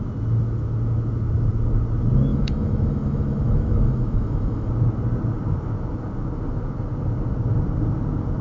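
A car driving along a road, heard from inside the cabin: a steady low rumble of engine and tyre noise, with a single sharp click about two and a half seconds in. The sound cuts off suddenly near the end.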